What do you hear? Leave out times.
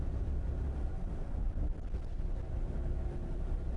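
Semi truck cruising on a highway, heard from inside the cab: a steady low engine drone mixed with tyre and road noise.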